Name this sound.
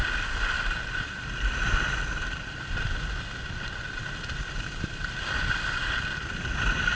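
skis on snow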